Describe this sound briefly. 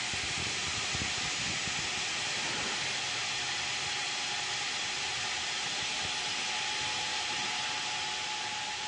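Granite block cutting machines at work: saw blades cutting granite under a cooling-water spray, heard as a loud, steady hiss.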